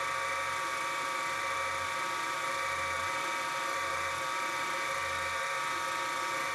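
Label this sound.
milling machine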